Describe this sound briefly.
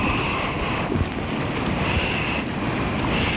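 A surfer paddling a surfboard through whitewater.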